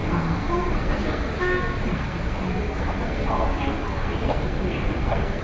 Xihu Station, Taipei - into the MRT station
walking into the MRT station, Sony PCM D50 + Soundman OKM II